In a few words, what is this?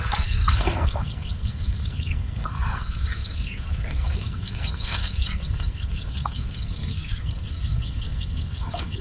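animal call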